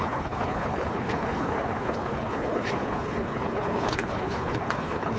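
Steady vehicle and traffic rumble, with scattered light clicks and taps from hands working a power window motor loose inside a car door.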